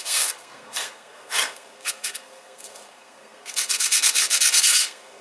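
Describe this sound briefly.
Fingers rubbing dry pastel into a sheet of sandpaper: a scratchy rasp in quick back-and-forth strokes.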